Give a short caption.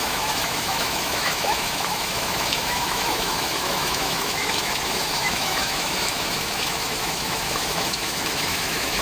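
Heavy monsoon rain pouring steadily onto waterlogged ground and puddles.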